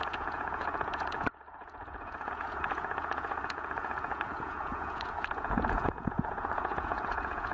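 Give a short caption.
Steady underwater hiss with a fine crackle, picked up by a camera held under water.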